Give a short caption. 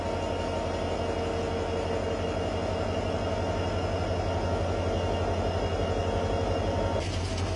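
Diesel locomotive engine running under load as it slowly hauls a train of tank wagons past, a steady low rumble with a fast throb.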